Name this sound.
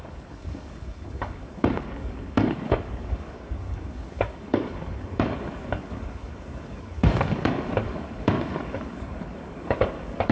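fireworks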